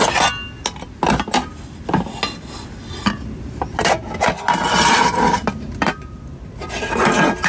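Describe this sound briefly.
Hard objects being handled and set down: irregular clicks, knocks and clinks, with a few short scraping passes.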